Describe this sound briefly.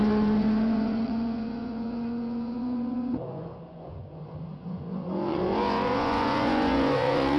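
Hillclimb race cars driven hard past the roadside, one after another: engine notes climb in pitch and drop back at each upshift.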